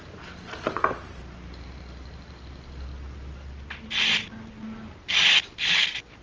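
Handling noise: faint clicks, then three short, loud rustling bursts about four and five seconds in, as objects are moved by hand.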